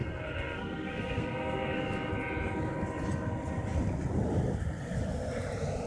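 Freight train passing: steady rumble and rattle of gondola cars on the rails, with a locomotive air horn sounding a held chord for about four seconds before cutting off.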